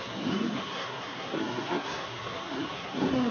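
Black marker drawing on paper: several short, faint strokes about a second apart as lines and a circle are drawn.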